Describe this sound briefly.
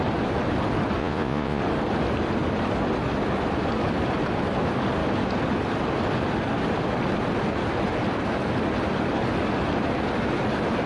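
Steady heavy rain, a dense even hiss with no thunder or single drops standing out.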